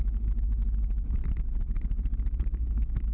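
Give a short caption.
Steady low rumble of a motor vehicle driving slowly uphill, with engine and road noise heard from the vehicle carrying the camera.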